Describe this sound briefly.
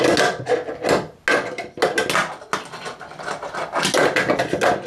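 A 29 mm Tech Deck fingerboard ridden on a plastic ramp and stair set. Its wheels roll and scrape over the plastic, broken by many sharp clacks as the board pops and lands.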